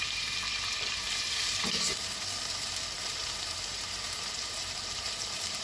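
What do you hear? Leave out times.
Chopped onion sizzling in oil in a stainless steel pot on a gas burner, stirred with a wooden spoon, a steady frying hiss.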